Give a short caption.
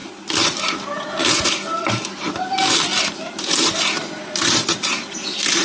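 Kitchen knife slicing a leek into rings on a wooden cutting board.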